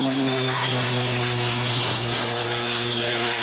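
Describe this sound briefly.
Aero L-39 Albatros jet trainer's single turbofan engine whining as the jet rolls along the runway past, the pitch of its whine falling steadily as it goes by and moves away.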